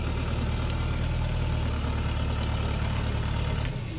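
Engine of a Chiến Thắng light truck loaded with acacia logs, running steadily at low speed as the truck creeps forward. The loud engine hum drops away sharply near the end.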